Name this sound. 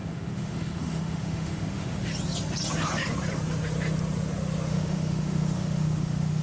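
monkey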